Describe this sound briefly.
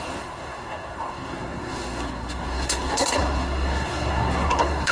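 Metal hand tools clinking and clanking against car suspension parts in scattered sharp strikes.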